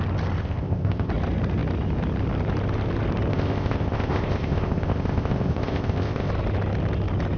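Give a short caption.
Motorcycle engine running at a steady pace under a wide rush of wind and road noise.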